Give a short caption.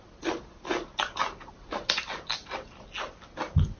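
Close-up chewing and crunching of crisp raw vegetables such as cabbage: many short, irregular crunches and wet mouth clicks, fairly quiet.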